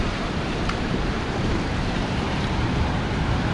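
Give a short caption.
Rough ocean surf washing and breaking, with wind blowing on the microphone: a steady rushing noise.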